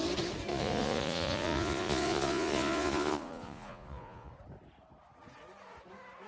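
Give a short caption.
A drift car approaching under power: its engine revs rise steadily.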